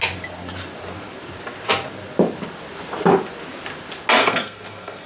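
Handling noise as a person gets up from a chair with an electric guitar: about five sharp knocks and clatters spread over several seconds, the loudest near the end. A faint low hum fades out about half a second in.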